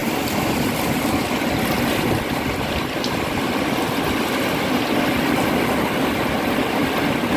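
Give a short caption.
Heavy rain pouring steadily in strong wind, a dense even hiss.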